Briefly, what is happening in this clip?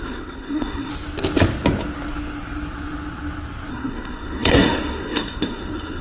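Fuel filler door of a 2016 Chevrolet Suburban clicking as it is popped open.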